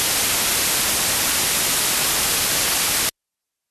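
Television static: a steady white-noise hiss that cuts off suddenly a little over three seconds in.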